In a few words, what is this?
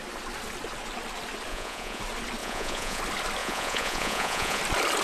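stream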